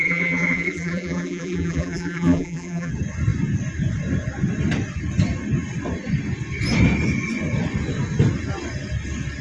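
Passenger train coaches rolling slowly over the rails with a low rumble as the train brakes, and a steady high brake squeal for about a second and a half at the start and again about six and a half seconds in.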